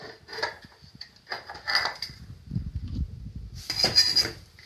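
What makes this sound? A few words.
kitchen utensils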